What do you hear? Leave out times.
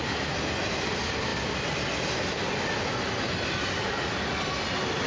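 Double-stack intermodal well cars of a freight train rolling past, a loud steady noise of steel wheels on rail.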